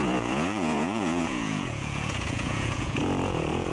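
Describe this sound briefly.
Yamaha YZ250F dirt bike's four-stroke single-cylinder engine being ridden hard, its pitch repeatedly rising and falling as the throttle is opened and closed and gears change.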